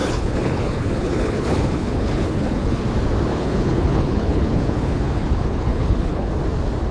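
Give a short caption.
Sea surf breaking and washing around a jetty's pilings and rocks, with wind rumbling on the microphone.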